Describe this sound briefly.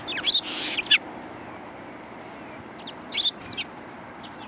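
Eurasian tree sparrows giving short, sharp chirps in quick clusters while feeding from a hand.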